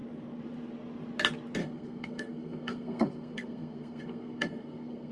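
Cutlery clinking against plates during a meal: about ten light, irregular clicks, some with a short ring, the first the loudest. A steady low hum runs underneath.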